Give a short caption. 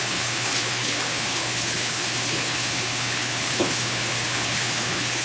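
Chopped okra frying with a steady sizzle in a non-stick frying pan while a wooden spatula stirs it, with now and then a light tap or scrape of the spatula on the pan.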